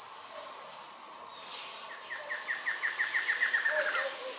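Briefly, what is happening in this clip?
Forest ambience: insects.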